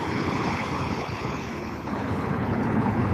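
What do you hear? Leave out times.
City transit buses pulling away and driving past, engines running over general traffic noise.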